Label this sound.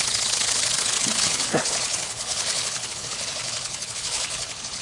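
bird drone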